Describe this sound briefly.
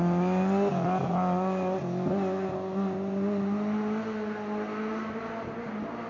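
Lada 2107 rally car's four-cylinder engine at full racing revs through corners, its pitch rising and falling again and again as the driver lifts, shifts and accelerates.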